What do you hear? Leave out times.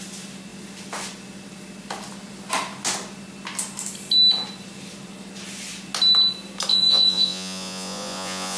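Gilafi kababs cooking in a pan on low heat: scattered sharp pops and clicks over a steady low hum.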